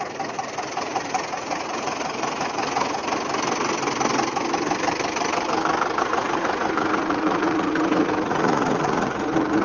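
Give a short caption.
Small diesel farm tractor engine working under load on a muddy uphill track, with a steady knocking beat.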